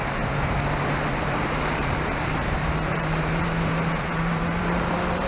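Spec Racer Ford Gen3 race car's engine pulling hard under a loud rush of wind and road noise in the open cockpit, its note rising slowly and steadily as the car accelerates.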